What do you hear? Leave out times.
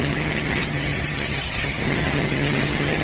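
Steady, dense machinery noise of an automatic brake pad back plate production line and its stamping presses running, with no distinct press strokes standing out.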